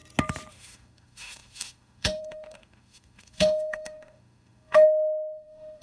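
A metal tool struck repeatedly against a hard floor: about six sharp blows a second or so apart, growing louder, the last four each leaving a brief metallic ring. The blows are misses at a small Lego piece.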